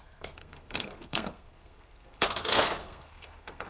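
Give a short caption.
A metal turning peel clicking, clinking and scraping against the stone floor of a pizza oven as a baking pizza is turned.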